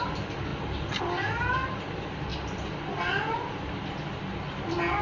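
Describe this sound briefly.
Newborn kitten mewing just after birth.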